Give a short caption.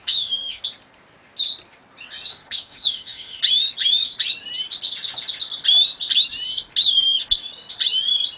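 Goldfinch × canary hybrid singing.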